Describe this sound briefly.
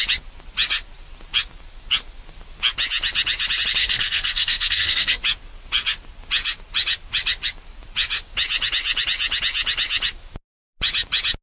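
Sooty-headed bulbuls (kutilang) calling in a noisy, overlapping chorus of rapid, high-pitched chattering: a recorded bird-lure (pikat) track.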